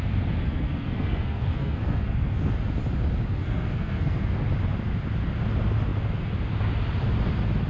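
Steady low rumble of road traffic mixed with wind on the microphone.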